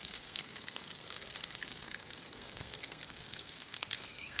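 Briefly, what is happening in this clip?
Lava flow crackling: an irregular run of sharp clicks and ticks as its cooling crust cracks.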